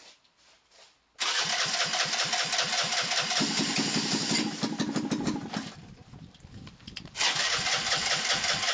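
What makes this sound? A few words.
motorcycle starter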